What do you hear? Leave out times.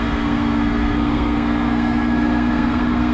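Engine of a Honda CBR250RR parallel twin running at highway speed through an Akrapovic carbon slip-on muffler, over a strong low wind rumble.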